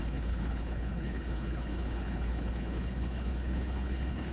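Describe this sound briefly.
Embraer E-190's General Electric CF34 turbofan engines running at climb power, heard inside the passenger cabin beside the engine: a loud, steady deep rumble with a few faint steady high whines over it.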